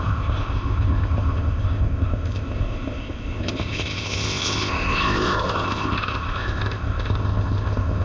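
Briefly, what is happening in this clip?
Dirt bike riding past on a dirt trail.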